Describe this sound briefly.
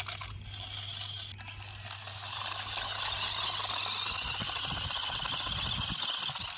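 Toy RC stunt car running.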